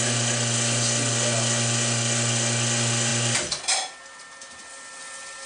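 Vacuum pump of a lathe vacuum-chuck system running with a steady loud hum, switched off a little past halfway, dying away within about half a second to a faint steady background.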